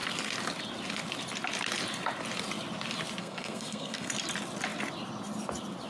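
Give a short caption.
Blue powdery crumble balls crushed and broken apart by hand in a plastic tub: dense, crunchy crackling with sharp snaps, coming in irregular bursts as the lumps give way, with powder sifting back into the tub.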